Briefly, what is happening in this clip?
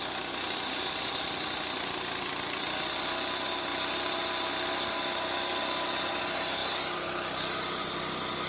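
Diesel walk-behind concrete saw running steadily, its blade cutting through a concrete slab: a continuous engine drone under a high grinding of the blade in the concrete.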